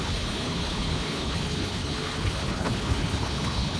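Wind buffeting the microphone and water rushing past the hull of a Sadler 290 sailing yacht under way in a gusty wind, a steady noise with a low rumble.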